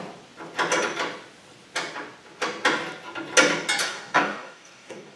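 Half-inch tubing wrench clinking and scraping against a transmission cooler line fitting at the radiator as it is worked loose, in about six short bursts.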